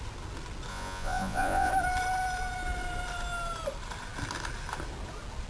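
A rooster crowing once in the background, one long held call that dips slightly at its end. A few faint clicks follow.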